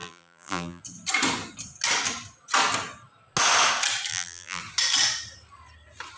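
About eight sharp metallic knocks and clacks at irregular intervals, the loudest about three and a half seconds in, as a chrome door fitting is handled and set against an aluminium sliding-door frame.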